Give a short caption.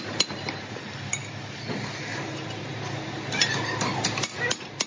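A cast metal pump part is pressed against a motor-driven polishing wheel, giving a loud grinding hiss in spells broken by short pauses.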